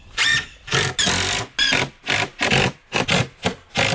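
Cordless drill driving screws through 2x3 boards into plywood in a run of short bursts, the motor whirring up and stopping each time.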